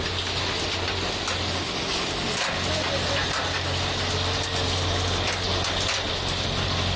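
Hailstones ticking irregularly against hard surfaces, over a steady low engine hum that gets a little louder in the second half.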